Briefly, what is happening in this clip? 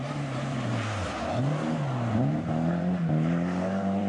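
Škoda Favorit rally car's four-cylinder engine revving hard as it drives past, its note climbing and dropping repeatedly through gear changes and corners. Several separate passes are cut together.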